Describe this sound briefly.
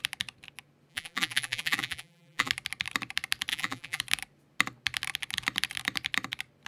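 Fast, continuous typing on a KBDFans Tofu60 2.0 60% mechanical keyboard, gasket-mounted with an aluminium plate, plate foam only and lubed Built by Nim linear switches.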